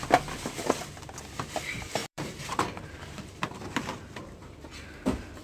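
Scattered light clicks and knocks of plastic and metal bakeware being handled on a store shelf, over low background hum. The sound cuts out completely for a moment a little over one and a half seconds in.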